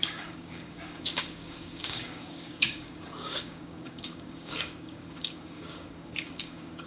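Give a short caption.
Close-up eating sounds of sun-dried freshwater clams: many sharp clicks and cracks as the shells are prised apart by hand, with chewing and lip smacks.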